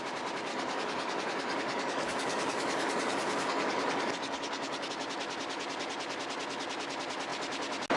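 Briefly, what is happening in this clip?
Air jet looms weaving denim.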